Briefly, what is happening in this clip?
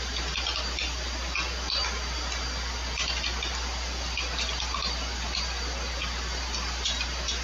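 Computer keyboard being typed on: quiet, irregular keystroke clicks, some coming in quick runs of two or three.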